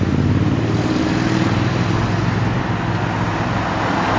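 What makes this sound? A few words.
motorcycle engine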